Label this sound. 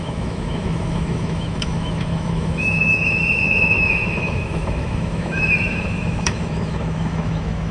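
diesel locomotive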